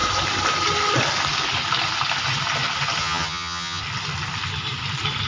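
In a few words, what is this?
frying oil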